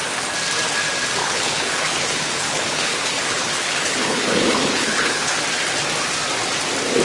Antoniusschacht, Zürich, Schweiz - Tunnelbau S-Bahn
Zürich, Switzerland, December 1987